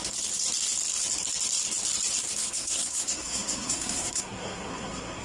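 Granulated seasoning shaken from a small sachet into a pot: a rapid, dry rattle of granules that stops abruptly about four seconds in, leaving a faint hiss.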